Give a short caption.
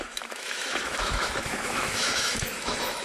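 Cube Stereo 170 full-suspension enduro mountain bike riding down a rocky dirt trail: tyres rolling and crunching over dirt and stone, with a constant rattle of knocks and clicks as the bike takes the rough ground.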